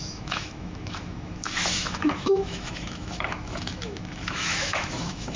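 Pages of a large glossy picture book being turned by hand: two paper swishes, about one and a half and four and a half seconds in, with small taps and rustles of the pages in between.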